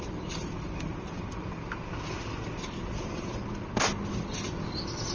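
Caged budgerigars making small sounds: faint scattered ticks, one short, sharp, loud sound about three and a half seconds in, then a brief high, rapid chattering trill near the end.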